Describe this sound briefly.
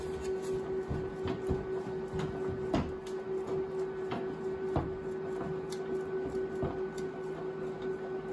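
A steady machine hum at one constant pitch.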